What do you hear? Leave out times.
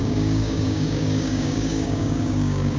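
ATV engine revving hard as the quad pushes through deep mud.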